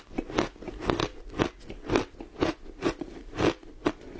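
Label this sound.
ice chewing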